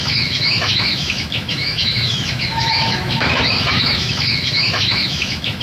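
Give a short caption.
Small birds chirping and twittering in many short, high calls, coming in abruptly after a brief silence.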